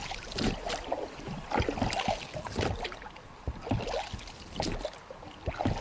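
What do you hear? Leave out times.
Oars of an inflatable boat being rowed.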